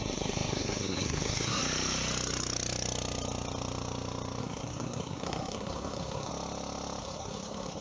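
Full-size quad bike engine running as it goes past and drives off. Its pitch drops about one and a half seconds in and the sound slowly fades.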